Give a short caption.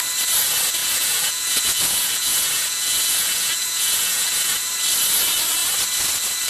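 A turning tool cutting the underside of a pink ivory and Combretum schumannii bowl on a spinning wood lathe: a steady hissing scrape as the underside is shaped down towards a point, with a faint high whine beneath it.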